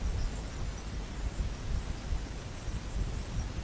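Steady background noise with a low, uneven rumble and a hiss over it, and no speech.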